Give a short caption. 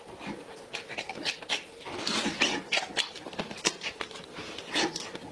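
Close-miked chewing and lip-smacking as a man gnaws meat off a spicy goat rib bone.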